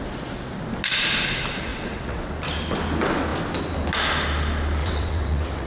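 Wooden canne de combat canes striking in a bout: two sharp cracks, about half a second in and again about three seconds later, each ringing briefly, with lighter clicks between them.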